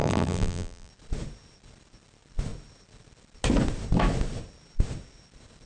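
Hairbrush swept through straightened hair in a series of strokes, roughly one a second, each starting sharply and fading within about a second.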